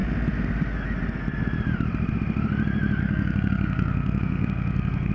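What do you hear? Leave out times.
Motorcycle engine running on the move.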